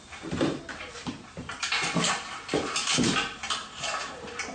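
A dog making a few short sounds over light clattering and knocking.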